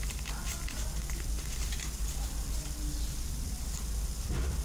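Bicycle playing cards being handled: faint, quick clicks of card edges as a fanned deck is flicked through, then a soft knock near the end as the deck is gathered. A low steady hum lies underneath.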